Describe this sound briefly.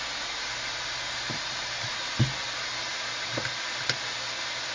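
Hand impact driver struck with a hammer to drive out a field-coil screw on a 12-volt Ford tractor starter. A few scattered knocks come first.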